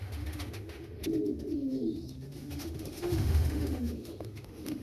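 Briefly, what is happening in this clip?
Many domestic racing pigeons cooing at once in a loft, a steady overlapping murmur of low rolling coos.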